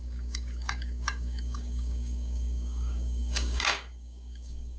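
A small screw being driven into a plastic housing with a precision screwdriver: faint scattered clicks and creaks as the thread bites into the plastic, then a single louder knock a little before the end.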